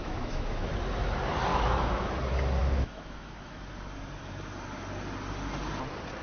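Road traffic on a town street, with a motor vehicle passing that swells and fades around one and a half seconds in. The sound cuts off abruptly about two and a half seconds in to a quieter outdoor background.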